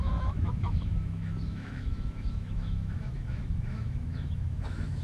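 Wind rumbling on the microphone, with ducks quacking faintly behind it.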